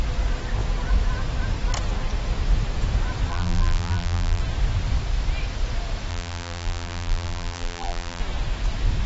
Vilnius, Lithuania, falling acorns
falling acorns in the park